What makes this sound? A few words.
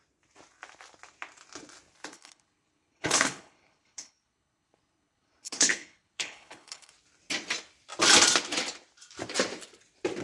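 footsteps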